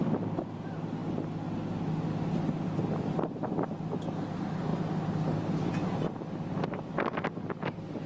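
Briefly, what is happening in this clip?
A ferry's engines droning steadily in a low hum, with wind buffeting the microphone on the open deck.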